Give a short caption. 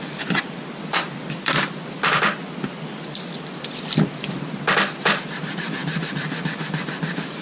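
Cloth rubbing along a boxwood and brass folding rule, cleaning it.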